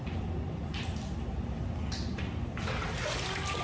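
Water from a tap running and splashing, in short spurts at first and more steadily near the end, over a low steady rumble.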